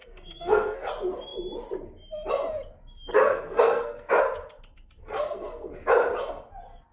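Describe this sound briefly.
Dog barking repeatedly, in bouts of three to five quick barks with short pauses between them.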